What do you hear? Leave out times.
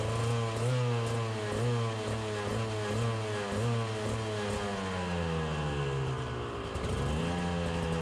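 Two-stroke KTM dirt bike engine being revved against the wall.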